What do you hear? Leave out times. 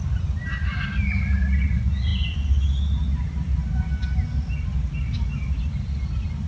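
Outdoor ambience.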